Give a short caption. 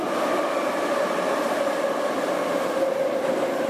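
Moscow metro train running through a tunnel, heard from inside the carriage: a steady rumble of wheels on rail.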